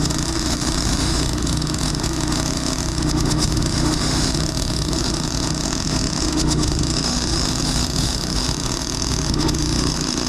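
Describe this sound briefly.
Wire-feed welder arc running steadily while a joint on a steel pipe fence panel is welded.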